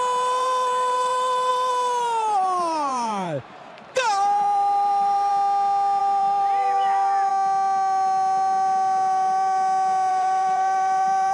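A football commentator's long, held goal cry: one steady, sustained note that slides down and breaks off about three and a half seconds in. After a breath, a second, slightly lower note is held steady for about ten seconds.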